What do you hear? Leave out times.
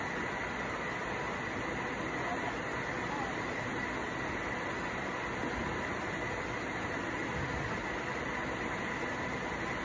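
Steady machinery noise with a constant high whine, unchanging in pitch and level.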